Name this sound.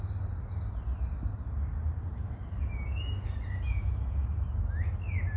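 bird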